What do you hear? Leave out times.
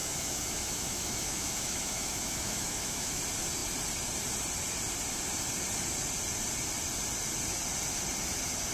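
Large waterfall in full flood, a steady rush of falling water.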